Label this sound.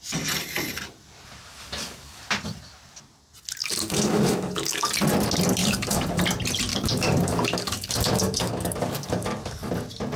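whetstone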